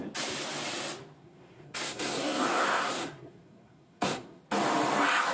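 Pressurised gas hissing in three separate bursts of about a second each, at a car tyre being seated on its rim on a tyre changer.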